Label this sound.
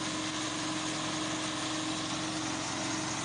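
diesel engine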